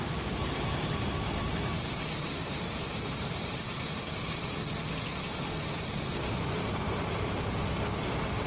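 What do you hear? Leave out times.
CNC wire saw running steadily as it cuts a curved line through a thick granite slab, with cooling water spraying onto the cut and a steady hiss. The noise changes in tone abruptly several times.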